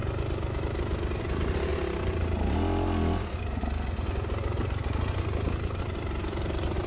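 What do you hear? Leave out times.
Two-stroke dirt bike engine running under load while riding off-road.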